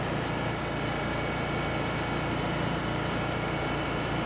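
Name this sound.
mower engine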